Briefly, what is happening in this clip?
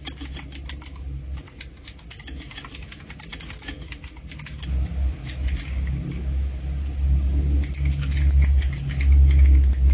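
Fast typing on pink mechanical keyboards with clicky blue switches, a Zeus ZK110 and an AOYEAH K169, giving a dense run of sharp key clicks.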